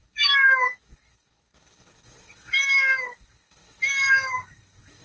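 A cat meowing three times, one or two seconds apart. Each meow lasts about half a second and drops in pitch at the end. The first is the loudest.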